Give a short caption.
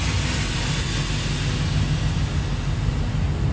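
Air suspension dumping air: a loud hiss that starts suddenly and slowly dies away as the car settles lower.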